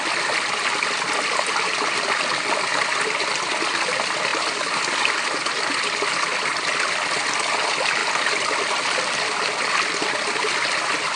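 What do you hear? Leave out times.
Small waterfall running steadily: an even, unbroken rush and splash of water, mostly bright hiss with little low rumble.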